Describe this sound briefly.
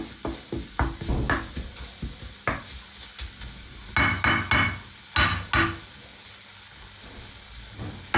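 A cooking utensil knocking and scraping in a frying pan as food is stirred, over a faint sizzle of frying. Short irregular knocks.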